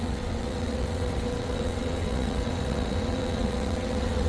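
Supermarket refrigeration compressor rack running: a steady, unbroken machine-room drone with a low hum and a faint steady tone over it.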